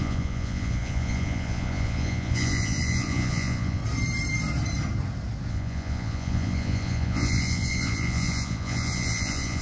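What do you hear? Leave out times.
Freight train of hopper wagons rolling past on steel rails.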